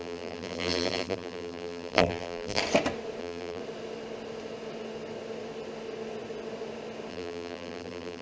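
Metal knocks and a scrape as a machined steel block and small hand tools are handled on a steel workbench: a scrape about a second in, then one sharp knock and two quick knocks about a second later. A steady low hum runs underneath.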